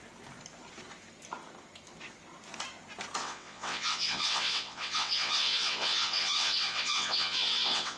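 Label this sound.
dog chewing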